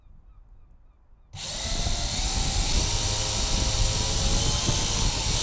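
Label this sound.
quadcopter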